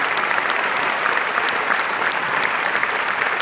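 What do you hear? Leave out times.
Audience applauding steadily: a dense patter of many people clapping.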